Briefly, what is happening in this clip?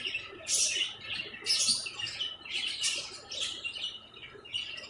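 Small birds chirping busily: a quick, dense stream of short high chirps with brief gaps.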